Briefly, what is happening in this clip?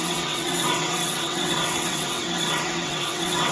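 Arrma Felony 6S RC car's brushless motor and drivetrain whining steadily as the car creeps and turns at low speed on asphalt.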